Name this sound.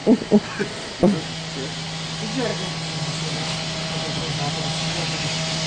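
vehicle engine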